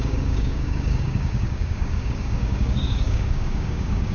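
Road traffic held at a city junction: a steady low rumble of idling vehicle engines close by.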